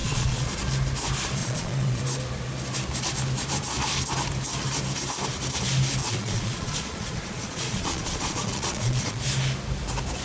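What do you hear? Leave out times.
Soft 6B graphite pencil scratching across sketchbook paper in quick, irregular sketching strokes. The strokes are faint.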